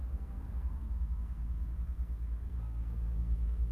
La Creu del Grau, València, Valencia, Spain - train coming out of the tunnel
a deep bass drone is audible long time before the train comes out of the tunnel
recorded with olympus ls-14
March 2016